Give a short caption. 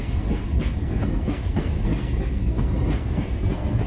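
Loaded goods train's open-top wagons rolling past close alongside: a steady loud rumble, with the wheels clicking over the rail joints in a continuous clickety-clack.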